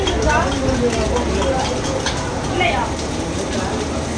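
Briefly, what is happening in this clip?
Noodles frying in a steel wok over a gas burner, a steady sizzle with the burner's low rumble under it.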